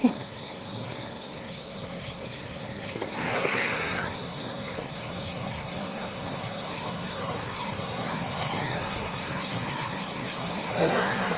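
Steady, high evening chorus of insects running without a break. A soft breathy rush rises and fades about three and a half seconds in, and again briefly near the end.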